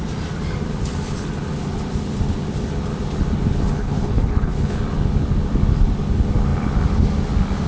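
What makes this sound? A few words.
wind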